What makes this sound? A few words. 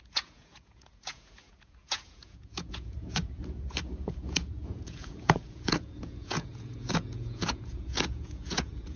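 slime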